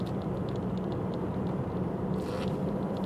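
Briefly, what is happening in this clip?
Car heard from inside the cabin while driving slowly: a steady engine hum with road and tyre noise, and a few brief clicks and knocks from the car over the bumpy road.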